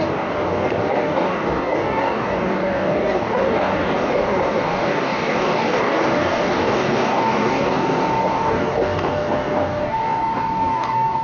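A train of stainless-steel passenger coaches passing close at speed, a steady rush with wheels clacking over the rail joints. Several long high-pitched squeals come in the second half, and the sound fades out at the very end.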